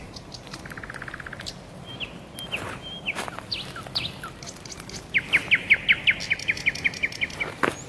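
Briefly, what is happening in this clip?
Thrush nightingale singing.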